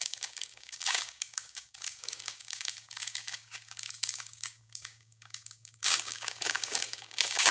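Foil wrapper of a Pokémon TCG booster pack being handled and torn open, crinkling and crackling in quick bursts, loudest over the last two seconds as the wrapper is pulled apart and the cards come out.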